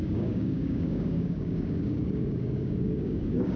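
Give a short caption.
Several sportbike engines idling together inside a garage, a steady, dense rumble.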